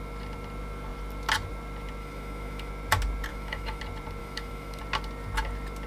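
Scattered small clicks and taps of an internal wiring connector being handled and pushed home into its socket on a circuit board, the sharpest about one and two and a half seconds in, over a low steady hum.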